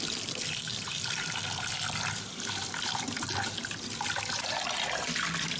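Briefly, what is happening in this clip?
Kitchen tap running into a saucepan in a stainless steel sink, the water splashing in the pan as it is rinsed out.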